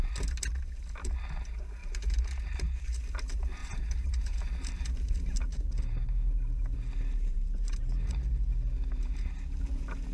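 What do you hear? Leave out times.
Steady low rumble of wind on the microphone and the fishing boat's motor, with scattered knocks and thuds as the dorado and gear are handled on the deck.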